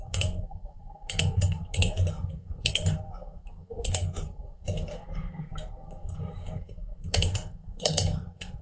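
Computer mouse buttons clicking quietly, in irregular single clicks and quick pairs.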